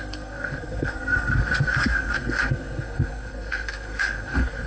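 Scattered sharp cracks of airsoft guns firing, the loudest about two seconds in and again about four seconds in, over a steady high hum and some rustling of gear.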